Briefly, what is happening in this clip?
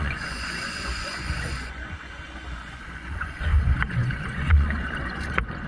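A scuba diver breathing through a regulator underwater.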